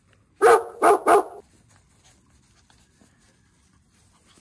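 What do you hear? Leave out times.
A dog barking in groups of three quick barks.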